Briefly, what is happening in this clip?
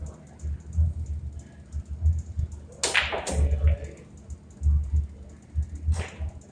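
Pool balls clicking during a shot.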